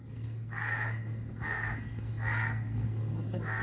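A crow cawing four times, short harsh calls about a second apart, over a steady low hum.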